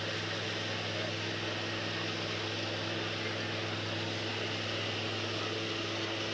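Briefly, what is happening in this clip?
Steady engine drone with a constant hiss behind it.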